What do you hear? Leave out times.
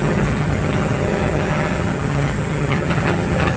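Hydraulic excavator's diesel engine running steadily under load as it digs out a sand-filled drainage ditch, heard from the operator's seat.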